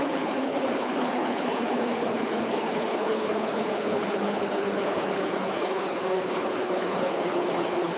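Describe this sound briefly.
Moscow Metro train's electric traction motors whining in a chord of tones.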